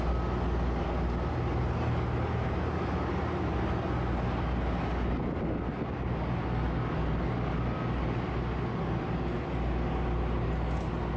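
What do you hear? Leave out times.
Diesel engines of Hitachi demolition excavators running steadily, a deep continuous drone with a few faint clicks and knocks over it.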